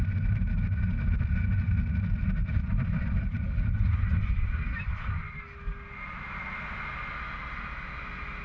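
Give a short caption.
Tractor-trailer rolling on the road, heard from low beside the trailer's wheels: a heavy, steady tyre-and-road rumble with wind.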